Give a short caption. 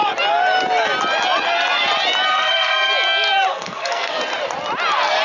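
Many spectators shouting and cheering runners on.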